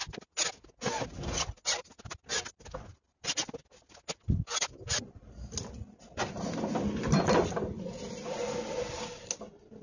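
Timber planks knocking and clattering on a saw bench as a glued-up board panel is handled: a run of sharp wooden knocks, then a longer stretch of continuous scraping noise in the second half.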